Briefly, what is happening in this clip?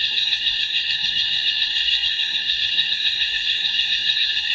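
Fire alarm sounder sounding a continuous, rapidly pulsing high-pitched alarm tone, set off by a detector during a system test.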